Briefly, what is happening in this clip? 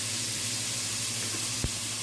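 Cubed beef frying in oil in a skillet with a steady sizzle.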